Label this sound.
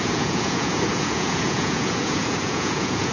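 waterfall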